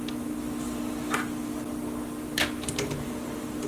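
Paracord being handled and threaded on a plastic collar jig: a few soft, scattered clicks and rustles of cord sliding and being pulled, the loudest a little past two seconds in, over a steady low hum.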